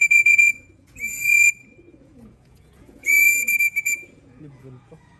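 A high-pitched whistle blown in three blasts, the first and last broken into quick pulses: a fancier calling racing pigeons that are circling over the loft to come down and go in.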